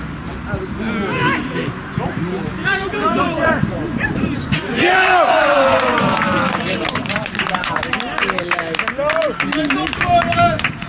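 Men's voices shouting across an outdoor football pitch, with one long falling shout about five seconds in. After it comes a dense run of sharp clicks.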